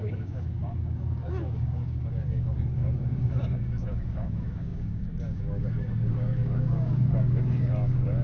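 Racing car engines at speed: a steady low drone that grows louder as the cars come closer, with a brief dip about five and a half seconds in, while people talk nearby.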